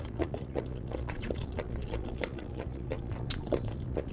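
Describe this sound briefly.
Close-miked eating of luchi (puffed fried bread) with curry: fingers handling the bread and scooping the gravy.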